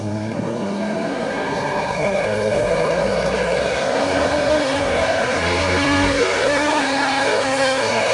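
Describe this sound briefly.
Three sport motorcycles through aftermarket exhausts in turn. First a Yamaha R1's inline-four on a dyno.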